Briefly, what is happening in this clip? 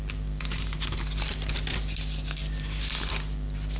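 Protective plastic wrap being peeled off a smartphone.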